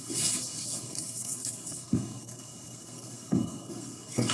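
Glue stick rubbed over a sheet of paper on a tabletop, faint scrubbing strokes, with three dull thumps, one about two seconds in and two near the end.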